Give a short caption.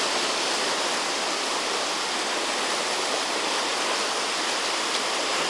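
The Upper Sacramento River rushing steadily through a rocky riffle, running high after rain.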